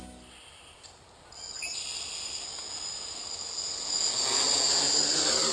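A hexacopter's six electric motors spinning with a thin, high whine. About four seconds in they rise in pitch and loudness as it throttles up and lifts off.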